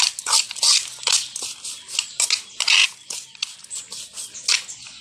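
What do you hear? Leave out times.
Chopped pig's-face meat and onion being mixed by hand in an aluminium basin for sisig, with a spoon clinking and scraping against the metal.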